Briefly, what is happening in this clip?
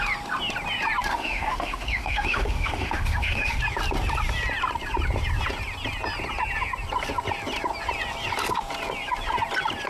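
A flock of Jumbo Cornish Cross broiler chickens calling continuously, many short calls overlapping one another.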